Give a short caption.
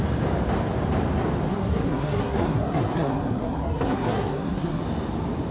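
PATH PA5 subway train pulling out of the station past the platform: a steady loud rumble of wheels on rail.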